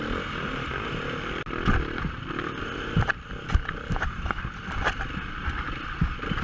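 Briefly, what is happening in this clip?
Enduro motorcycle engine heard from the bike's onboard camera, revving up and down while riding rough trail, with frequent knocks and rattles from the bike over the ground.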